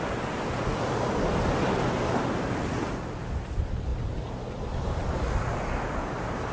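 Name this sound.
ocean waves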